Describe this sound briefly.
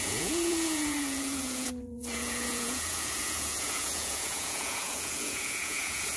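Fine water spray jet hissing steadily as it washes mud off plastic toy vehicles.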